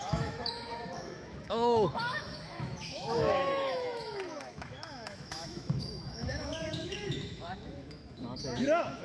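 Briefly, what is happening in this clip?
A basketball dribbled on a hardwood gym floor, its bounces mixed with the shouts and chatter of players and spectators throughout.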